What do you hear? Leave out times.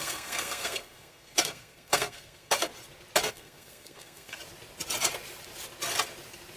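Short, sharp scraping or striking strokes, repeated by hand.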